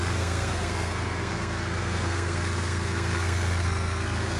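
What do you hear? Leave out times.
Homemade paramotor's single-cylinder four-stroke engine, breathing through a chambered aluminium muffler, running steadily with its propeller.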